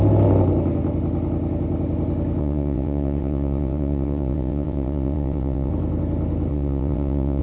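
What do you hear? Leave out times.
A V8 muscle-car engine, just started, runs at a steady idle.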